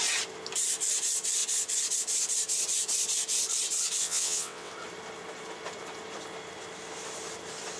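Folded sandpaper rubbed hard back and forth along the edge of a lathe bed, about four or five quick strokes a second, stopping a little under five seconds in. It is scouring off a crust of dust and rust that had kept the tailstock from sliding.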